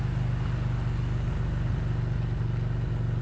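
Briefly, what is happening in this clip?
Motorcycle engine running steadily at cruising speed, mixed with wind and road noise on the bike-mounted microphone.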